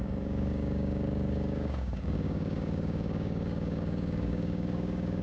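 Royal Enfield Interceptor 650's parallel-twin engine running steadily under way, heard close up, with a brief break in the engine note about one and a half seconds in before it settles again.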